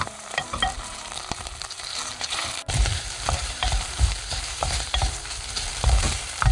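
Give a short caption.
Oil sizzling in a pot as minced pork is stir-fried, with a wooden spatula scraping and stirring against the pot bottom.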